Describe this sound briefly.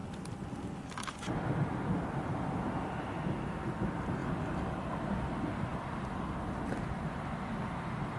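Storm rain and wind rushing, with scattered sharp ticks of drops hitting.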